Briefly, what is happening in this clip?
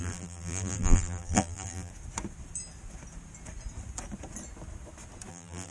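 Hand tools and metal parts being handled during car repair work: irregular clicks, knocks and clinks.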